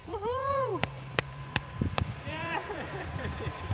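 A person's wordless voice calling out, one drawn-out rising-and-falling sound and then a shorter one, with four sharp clicks between them and a faint steady low hum.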